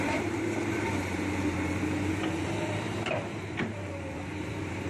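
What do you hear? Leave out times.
Hydraulic excavator's diesel engine running steadily while it digs soil and loads it into a dump truck.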